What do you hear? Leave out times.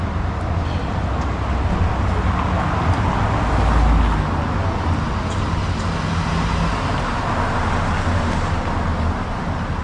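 A motor vehicle passing in the street.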